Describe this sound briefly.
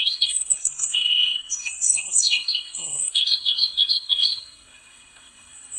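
Songbird singing.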